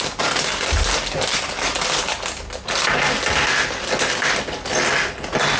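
Thin plastic Lego polybag crinkling as it is handled and shaken out, with small plastic bricks clattering onto a tabletop in quick clicks, in clusters about two and a half seconds in and near the end.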